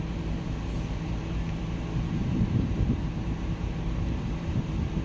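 A steady low machine hum with a constant pitched drone underneath and some uneven low rumble.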